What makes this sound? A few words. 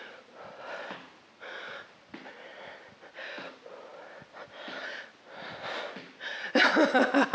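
breathing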